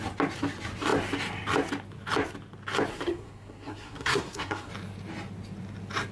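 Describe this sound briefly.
Kitchen knife cutting ginger on a wooden chopping board: irregular knocks of the blade on the board.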